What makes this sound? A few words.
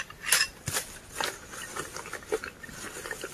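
blade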